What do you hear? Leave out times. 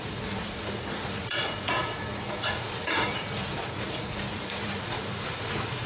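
Ground beef frying and sizzling in the watery juices it has released, stirred with wooden spatulas that knock against the wok several times with a short ringing. A steady low hum runs underneath.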